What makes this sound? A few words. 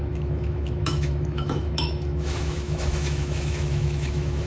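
room hum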